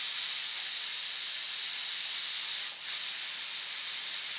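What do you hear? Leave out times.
Stovetop pressure cooker venting steam through its vent pipe in a loud, steady hiss, its weighted pressure regulator held lifted to let the pressure out.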